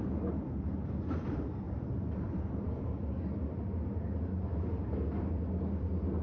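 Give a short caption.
Interior running noise of an MTR Metro-Cammell M-Train on the move: a steady rumble of wheels on rail and running gear with a low hum underneath, growing slightly louder.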